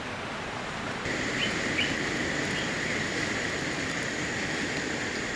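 Outdoor rural ambience: a steady background hiss, joined about half a second in by a steady high-pitched drone and a few short chirps.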